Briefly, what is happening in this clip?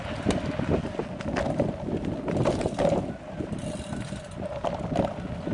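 Mountain bike rolling fast over a rough dirt singletrack: tyre noise on the dirt and stones with constant clicking and rattling of the bike over bumps, and wind on the microphone.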